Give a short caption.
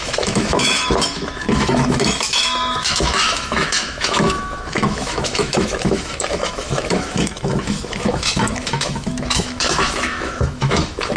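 A dog eating: a fast, dense run of chewing and crunching clicks, with short clinks now and then.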